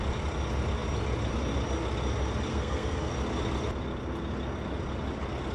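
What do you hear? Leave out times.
Steady diesel engine noise of heavy machinery running, excavators and a dump truck at work.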